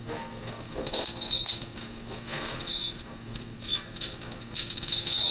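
Metal climbing hardware clinking and jingling as it knocks together, in sharp ringing clinks from about half a second in and a denser cluster near the end, over a steady low hum.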